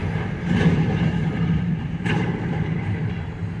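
Steady low engine hum at idle, heard from inside a vehicle's cabin while freight boxcars move past.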